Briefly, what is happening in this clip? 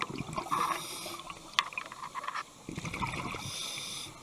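Scuba diver breathing through a regulator.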